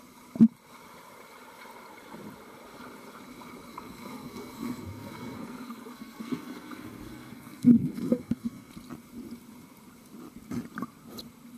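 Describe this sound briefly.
Swimming pool heard from under the water: a muffled wash with scattered knocks.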